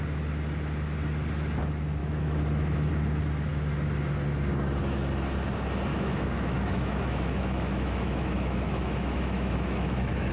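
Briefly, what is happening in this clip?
Cessna 152's four-cylinder Lycoming engine and propeller droning steadily in cruise, heard from inside the cabin.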